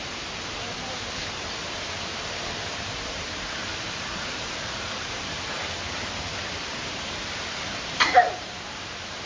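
Steady hiss of background noise, with a young child's short high call about eight seconds in.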